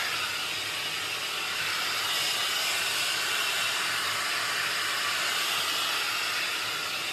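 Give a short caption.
Handheld hair dryer blowing steadily while drying hair, a continuous rush of air that swells and eases slightly in places.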